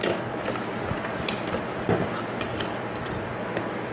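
Screwdriver and small metal parts clicking against an Oster blender motor's brush holder as the brushes are worked on, three sharp clicks and a few fainter ticks over a steady hiss.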